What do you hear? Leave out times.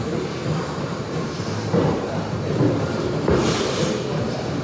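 Steady gym background rumble, broken by two sharp clanks of barbell weight plates.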